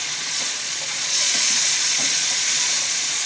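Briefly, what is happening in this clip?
Chicken strips sizzling in a non-stick wok as they are stirred and tossed with a spatula, with light clicks of the spatula against the pan.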